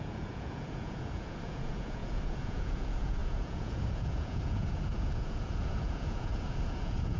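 Wind buffeting the microphone: a low, uneven rumble that grows louder about one and a half seconds in.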